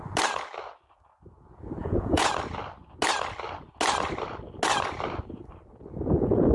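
Glock 17 9mm pistol fired six times: one shot, a pause of about two seconds, four quick shots under a second apart, then one more shot near the end.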